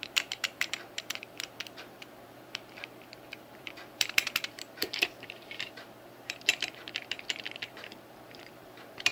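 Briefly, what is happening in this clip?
Small clicks and light rattles of a die-cast metal toy tow truck being turned over in the fingers, coming in several short bursts with brief pauses.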